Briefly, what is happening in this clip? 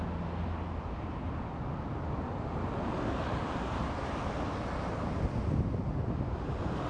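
Jet engine noise of a McDonnell Douglas MD-11 trijet at takeoff power: a steady, loud rumble and roar as it takes off and climbs out.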